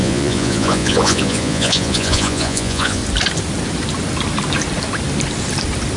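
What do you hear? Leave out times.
Light water sounds from a small boat on a river: a steady low wash with small, irregular splashes and trickles, as a bait fish on a bamboo pole is drawn across the surface.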